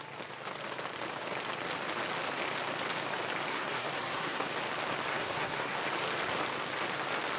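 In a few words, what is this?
rain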